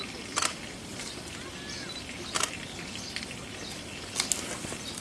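Giant panda biting and snapping bamboo: three sharp cracks about two seconds apart over steady outdoor background noise.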